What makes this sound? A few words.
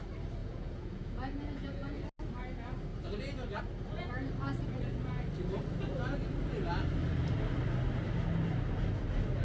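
bus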